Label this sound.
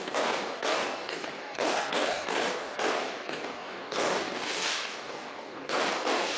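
fireworks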